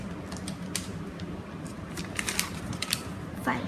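Scattered light clicks and taps of hands handling a toy mini vault's rotating number rings and a sheet of paper.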